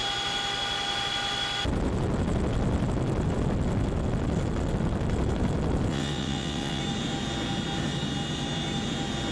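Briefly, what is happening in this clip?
CH-47 Chinook helicopter: the high steady whine of its twin turboshaft engines over the noise of its tandem rotors. The sound changes abruptly several times between shots, with a rougher stretch of rotor and wind noise and little whine in the later part.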